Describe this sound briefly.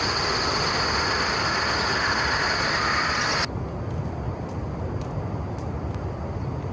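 Steady outdoor ambient noise with a steady high-pitched whine.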